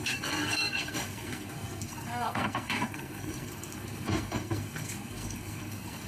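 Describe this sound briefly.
Ceramic dishes clattering on a kitchen counter: a bowl knocked and set down, with a handful of sharp clinks, some ringing briefly. A steady low background noise runs underneath.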